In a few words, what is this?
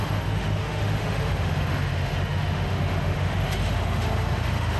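tractor engine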